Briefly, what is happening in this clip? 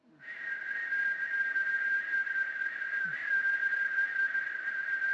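A man whistling long, steady, high notes through his lips: a brief note.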